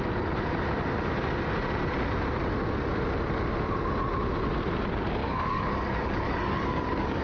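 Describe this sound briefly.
Four-stroke rental go-kart engine running at high revs through a race lap, its pitch shifting only a little through the corners, under steady wind and track noise on a helmet chin-mounted camera.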